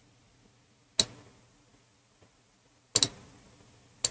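Computer mouse clicks over near silence: a single faint click about a second in, a quick double click just after three seconds, and one more click near the end.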